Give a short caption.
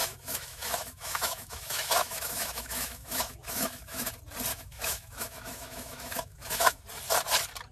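Scrubbing inside a top-loading washing machine's tub.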